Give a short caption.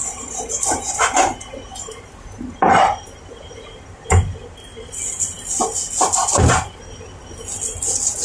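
Kitchen knife cutting tender, pressure-cooked beef offal on a plastic cutting board.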